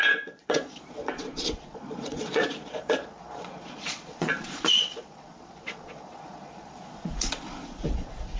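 Light metallic clicks and taps as a piston ring is pushed square in an aluminium engine block's cylinder bore with a ring-squaring tool to check its end gap. The sharpest click, with a brief ring, comes about four and a half seconds in.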